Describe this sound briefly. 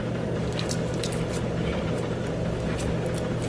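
Bare hands patting and pressing raw ground-meat meatloaf mixture into a loaf: faint wet squishing with many small sharp smacks, over a steady low hum.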